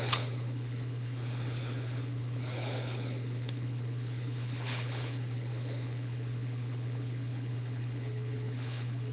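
A steady low hum with a few faint soft rustles; no bell rings.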